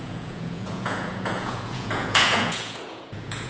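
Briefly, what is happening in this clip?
Table tennis balls clicking off the table and the rubber paddles in a repeated backhand-loop drill.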